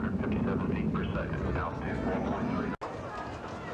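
Sound of old television footage of a space shuttle launch: a dense low rumble from the rockets with the voices of watching spectators over it, and a laugh near the end. The sound drops out for an instant about three seconds in, at an edit.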